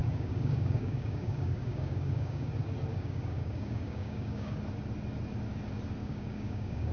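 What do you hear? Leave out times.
Cummins ISL9 diesel engine of a NABI 40-SFW transit bus, heard from on board while the bus is driven in traffic.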